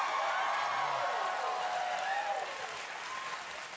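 Studio audience applauding, with voices calling out over the clapping. It is loudest at first and eases off a little towards the end.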